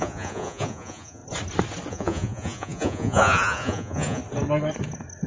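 Scattered knocks, clicks and rustling of a person climbing into the back of an open jeep and settling onto its seats, with faint voices talking in the background.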